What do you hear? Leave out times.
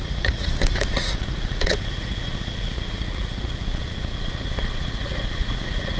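Steady rumble of wind and road noise on the microphone while riding along a paved road, under a faint steady high whine.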